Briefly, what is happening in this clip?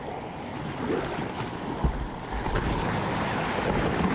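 Kayak paddle strokes splashing and river water washing against a kayak's hull, with wind on the microphone.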